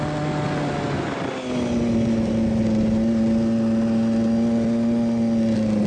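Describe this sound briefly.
Polaris RZR 850 side-by-side's engine heard from on board while driving a dirt trail, its pitch rising and falling again and again as the throttle opens and closes.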